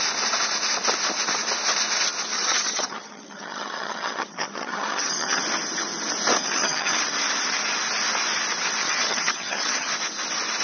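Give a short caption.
Oxy-fuel cutting torch cutting through steel plate.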